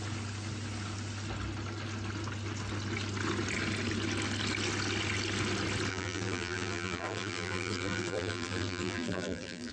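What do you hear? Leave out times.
Siemens front-loading washing machine filling: water rushes in through the detergent drawer into the drum, over the steady hum of the inlet valve.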